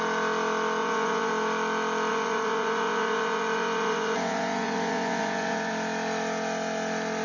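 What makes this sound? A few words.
buggy engine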